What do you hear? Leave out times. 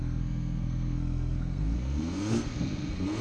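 Exhaust of a 2018 BMW 430i's 2.0-litre turbocharged four-cylinder engine.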